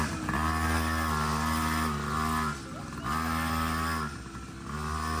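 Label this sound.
pocket bike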